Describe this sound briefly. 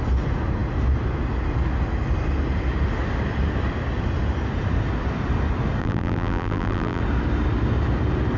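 CSX double-stack intermodal container cars rolling slowly past: a steady low rumble of steel wheels on rail, with scattered clacks and knocks.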